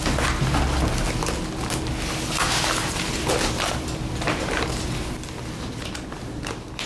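Sheets of paper being handled and leafed through: soft rustling and light taps, with a sharper click about two and a half seconds in.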